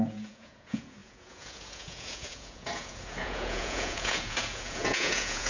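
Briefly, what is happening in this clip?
Plastic packing wrap crinkling and rustling as metal chair-frame parts are unwrapped.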